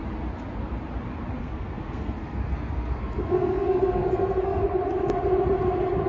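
Steady low rumble of distant city traffic. About three seconds in, a steady droning tone sets in and holds without changing pitch.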